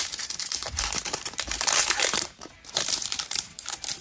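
Foil wrapper of a Pokémon TCG Crimson Invasion booster pack being torn open and crinkled as the cards are pulled out, in several bursts of crackling.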